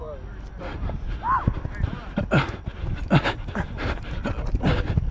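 Running footfalls on grass and a runner's heavy breathing, close to a head-mounted camera, with irregular thumps and a low wind rumble on the microphone.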